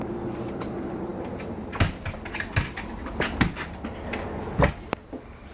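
Steady low hum inside a car-and-passenger ferry under way, with a scattering of sharp clicks and knocks from about halfway through.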